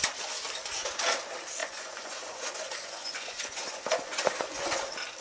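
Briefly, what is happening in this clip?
A bicycle rattling and clattering as it rolls over a rough murram (laterite dirt) road: a dense, continuous run of small clicks and crunches.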